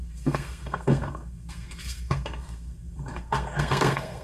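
Light clatter of small makeup items being handled: a few separate taps and knocks, coming closer together near the end.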